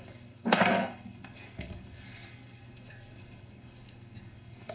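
Parts of a small glass lamp being handled and set down, with one loud knock about a second in and a few faint clicks and taps after it, over a steady low hum.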